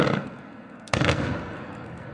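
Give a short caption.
Senatore Fireworks aerial shells bursting in the sky.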